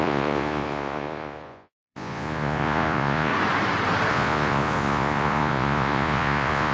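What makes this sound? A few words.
jet airliner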